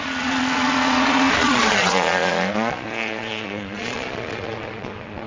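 Rally car engine at high revs passing close by, its pitch dropping sharply as it goes past about one and a half seconds in, then fading as it drives away.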